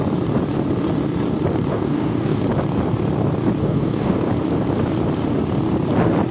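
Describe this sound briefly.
Motorcycle engine running steadily at cruising speed, with road noise, heard from the rider's own bike.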